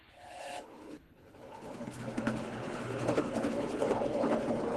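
A short steam whistle from a miniature live-steam locomotive, then the ride-on miniature train running along its track, its wheels clicking and rumbling over the rails and growing louder over a few seconds.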